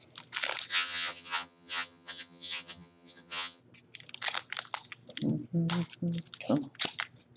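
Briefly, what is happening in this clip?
Wrapper of a football trading-card pack crinkling and tearing as it is ripped open by hand, in a long run of crackly rustles.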